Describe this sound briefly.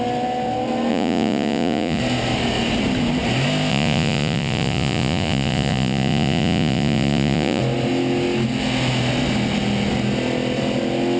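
De Tomaso Pantera's V8 racing engine heard from inside the cockpit under hard acceleration.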